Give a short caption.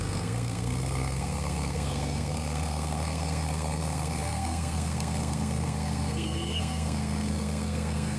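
Ferrari 458 Speciale's naturally aspirated V8 idling steadily.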